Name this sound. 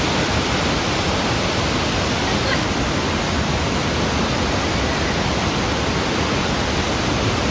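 waterfall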